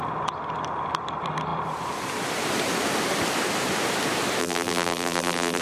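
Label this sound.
floodwater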